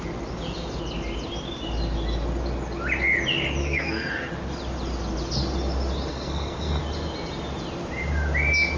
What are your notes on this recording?
Birds singing on a forest road between the villages of Horní Libchava and Slunečná.